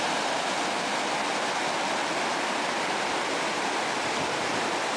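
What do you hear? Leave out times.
Flash-flood torrent of white water rushing steadily over grassland and past fence posts, runoff from a cloudburst of extreme rainfall.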